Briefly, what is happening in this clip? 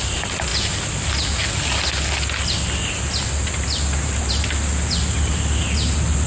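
Steady high-pitched insect drone.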